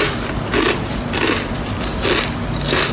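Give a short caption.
A person chewing crunchy lentil chips with lips closed.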